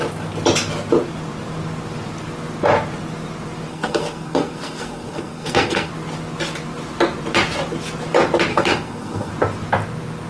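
Irregular knocks and clatters of a baking pan being handled as turkey wing pieces are set into it, with the sharpest knock about two and a half seconds in.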